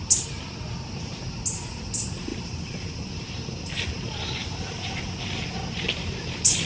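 A small bird chirping: short, high notes that drop in pitch, about five of them spread out, with fainter scratchy sounds between them.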